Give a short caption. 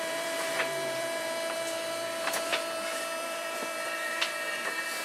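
Tokyo Metro 8000 series subway car's electrical equipment under the floor, giving a steady hum and whine of several tones with a few light clicks and ticks.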